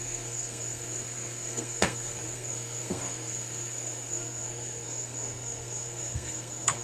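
Two sharp clicks about five seconds apart, with a fainter knock between, as the drive belt is worked onto the pulleys inside a Laguna Revo 18|36 lathe headstock. A steady high-pitched whine and a low hum sit underneath.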